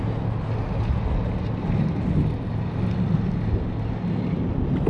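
A steady low engine hum under a wash of wind and water noise.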